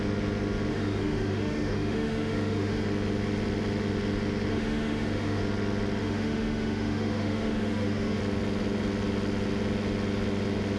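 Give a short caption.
Paramotor engine and propeller running steadily in flight, holding one constant pitch throughout at a fixed throttle setting.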